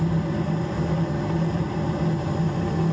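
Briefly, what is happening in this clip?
Gas furnace starting up: a steady motor whine while the igniter glows.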